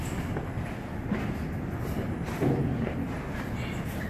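A few irregular footsteps over a steady low rumble of background noise.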